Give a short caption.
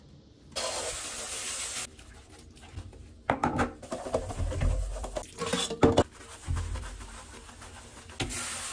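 Tap water running into a stainless steel dog bowl as it is washed in a sink, in several separate stretches of steady splashing hiss that start and stop abruptly. Between them come knocks and clanks of the metal bowl being handled.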